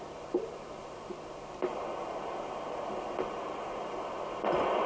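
Four sharp clicks of a switch on the signal test set being stepped. With them, the hiss from the Midland 3001 FM CB radio's speaker rises in two steps, near one and a half seconds in and again near the end: the test signal is being turned down towards a few microvolts, so the receiver quiets less and more noise comes through.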